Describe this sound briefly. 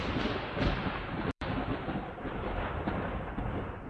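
Thunder: a loud thunderclap that rolls on as a long rumble, slowly fading and growing duller.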